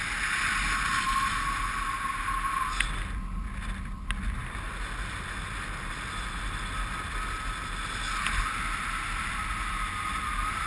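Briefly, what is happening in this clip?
Wind rushing over the camera microphone of a paraglider in flight, swelling and fading.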